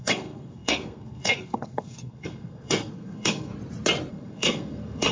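Hand hammer striking the rim of a dished steel end cap for an air compressor tank: about eight sharp metallic blows, roughly one every 0.6 seconds, each with a brief ring, with a short pause about two seconds in.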